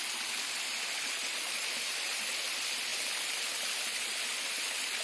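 Steady rush of water at a small stone check dam (anicut): an even hiss that does not break or change.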